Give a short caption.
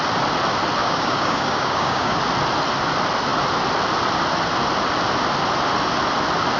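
Waterfall: the steady rush of falling water.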